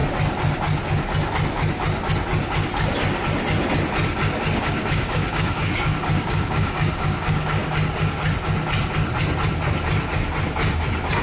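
A heavy engine idling steadily, with a regular ticking knock running through its drone.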